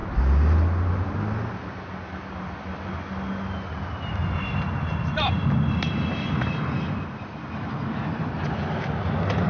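Ford Granada 2.0 GL's four-cylinder engine revving hard as the car pulls away under full throttle, then running on steadily. A faint high whine sounds behind it through the middle.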